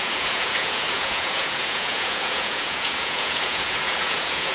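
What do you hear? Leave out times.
Steady rain falling and pattering on surfaces during a thunderstorm.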